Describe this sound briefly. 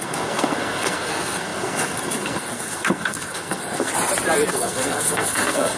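A few sharp knocks and clatter as gear is handled in the open back of a Jeep, over steady outdoor background noise with low voices.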